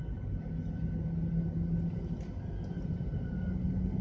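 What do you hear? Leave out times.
Jet airliner engines heard from inside the cabin: a quieter steady rumble with a thin high whine.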